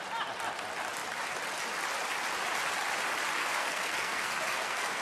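Concert audience applauding steadily in a hall.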